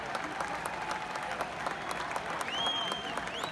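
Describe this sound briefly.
Ballpark crowd noise: many voices talking and calling out at once, with scattered clapping.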